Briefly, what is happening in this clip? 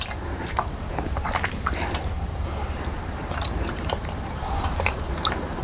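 Hands squeezing ripe mango peels and pulp in a steel bowl of water: wet squelching and dripping with many small clicks, mixed with children biting and chewing on pieces of mango.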